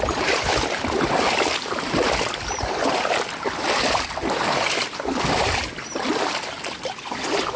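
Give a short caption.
Boots wading and splashing through shin-deep muddy floodwater, over the sound of runoff running across the ground.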